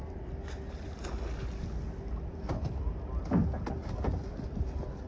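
Knocks and bumps as a small sturgeon is lifted out of the water into an aluminium sled boat, the loudest a sharp thump near the end. Under it runs a steady low rumble with a faint steady hum.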